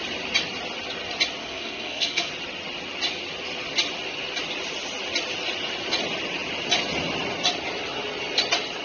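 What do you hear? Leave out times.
Plastic sheet extrusion line for PP, PS, PET and PLA running.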